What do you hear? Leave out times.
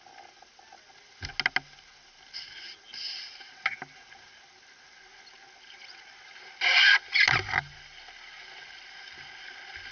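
Paddling in a canoe: scattered sharp knocks and bumps of paddles against the canoe, a handful of them with long quiet gaps between.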